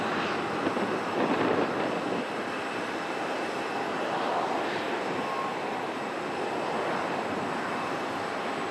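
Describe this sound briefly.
Airbus A320 jet engines running during the landing roll just after touchdown.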